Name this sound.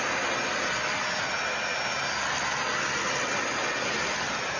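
vacuum cleaner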